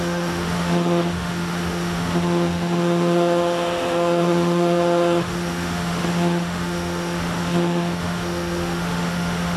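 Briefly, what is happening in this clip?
Brushless electric motor and propeller of a Parkzone Radian RC glider running at a steady pitch.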